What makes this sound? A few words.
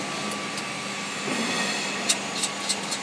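machinery hum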